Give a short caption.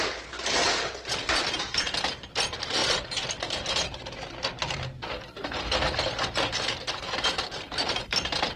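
Hand tools clattering and rattling in a metal toolbox as it is rummaged through.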